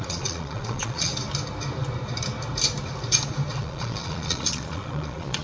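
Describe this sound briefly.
Close-up mouth sounds of someone chewing pizza: irregular wet clicks and smacks, over a steady low background hum.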